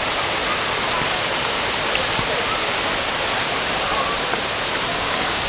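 Steady rushing of a waterfall, an even wash of water noise, with faint distant voices of people mixed in.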